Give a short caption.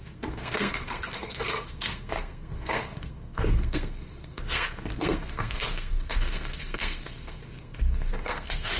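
Plastic shrink wrap being torn and crinkled off sealed trading-card boxes, mixed with cardboard boxes being handled and set down.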